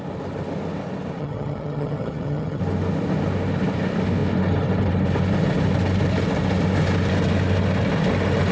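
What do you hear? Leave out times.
Kubota DC-70 Plus rice combine harvester running as it cuts and threshes: a steady low diesel engine hum under a broad noise from the cutting and threshing machinery.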